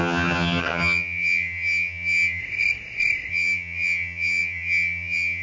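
Cricket chirping: short high chirps repeating evenly at about three a second. They begin abruptly after a brief click about half a second in.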